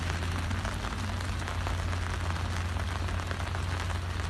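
Steady rain, with many small drops tapping on the umbrellas held overhead, over a steady low rumble.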